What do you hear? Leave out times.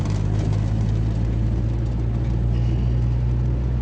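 VW T4 van's engine and road noise heard from inside the cab while driving.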